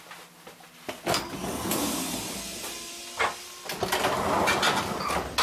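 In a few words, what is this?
sliding door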